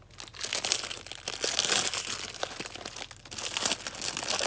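Clear plastic packaging sleeve crinkling and rustling as it is handled and pulled off an iPad case, starting about half a second in with a brief lull about three and a half seconds in.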